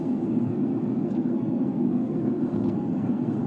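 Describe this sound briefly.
Steady cabin noise inside an Airbus A340-600 airliner in flight: an even, low rush of airflow and engine drone.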